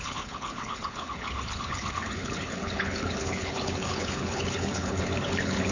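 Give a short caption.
Bathroom tap running into a sink, a steady splashing hiss.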